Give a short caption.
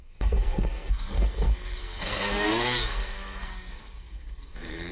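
Dirt bike engine revving repeatedly, its pitch climbing and dropping several times, with low rumbling and knocks on the microphone.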